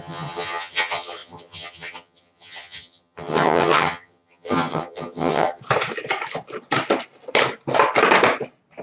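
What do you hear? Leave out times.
Trading-card packaging being torn open and handled: a few light clicks.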